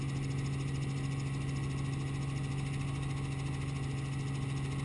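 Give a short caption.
Robinson R44 helicopter in forward flight, heard from inside the cabin: its six-cylinder Lycoming piston engine and rotors make a steady, unchanging drone with a strong low hum.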